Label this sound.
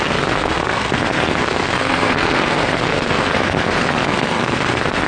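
film noise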